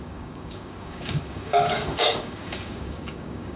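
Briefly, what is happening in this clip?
A metal spoon spooning creamy mushroom sauce onto a ceramic plate, with soft wet sauce sounds and sharp clinks of spoon on plate.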